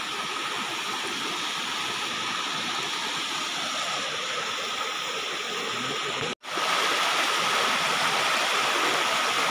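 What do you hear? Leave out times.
Shallow river water rushing steadily over rocks, with a faint steady high whine underneath.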